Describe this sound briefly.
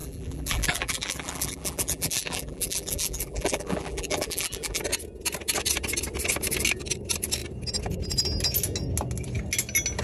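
Hand tools clicking and clinking on metal as the two bolts holding a Jeep Wrangler JL's bump stop are worked loose, a dense run of irregular sharp clicks.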